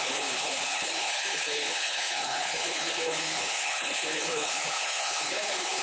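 Handheld electric hair dryer running steadily, blowing on a puppy's damp fur.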